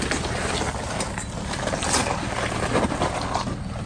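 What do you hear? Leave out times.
Toyota 4Runner crawling slowly over a rocky off-road trail: the engine runs low and steady while tyres and running gear give irregular knocks, clicks and crunches on the rock.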